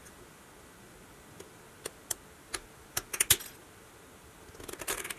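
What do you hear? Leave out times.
Scissors snipping through thin perforated sheet metal in separate cuts.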